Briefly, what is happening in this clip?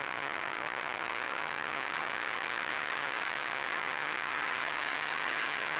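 Regio passenger train approaching the station, a steady rushing rumble of the train that grows gradually louder.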